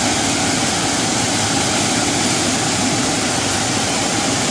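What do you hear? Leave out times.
Waterfall close by, its falling water making a steady, even rushing noise.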